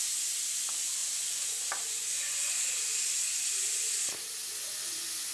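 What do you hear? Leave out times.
Marinated chicken pieces sizzling as they fry in a hot oiled pan, a steady hiss that flares up a couple of times as more pieces are laid in.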